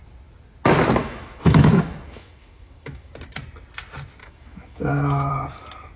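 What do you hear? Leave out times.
A handful of sharp clunks and knocks from hand tools and engine parts being handled.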